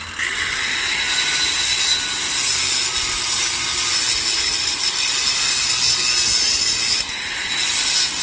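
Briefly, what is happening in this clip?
Electric angle grinder cutting into the mortar joint of a concrete block wall.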